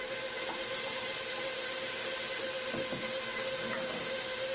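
Electric stand mixer running steadily on low speed (setting 2), mixing flour with yeast mixture into dough: a steady motor whine over a hiss, with a few faint ticks.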